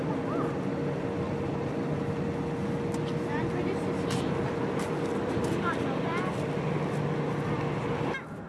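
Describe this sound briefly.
Airbus A320 airliner's jet engines running steadily at low power as it rolls along the runway after landing: a continuous low rumble with a steady whine.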